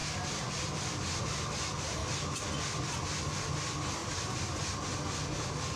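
Steady dry rasping with an even rhythm of about four to five strokes a second, over a continuous low machine hum.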